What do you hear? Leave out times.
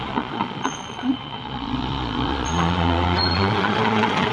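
Caterpillar D6R XL crawler dozer's diesel engine working under load as it pushes through cleared forest ground.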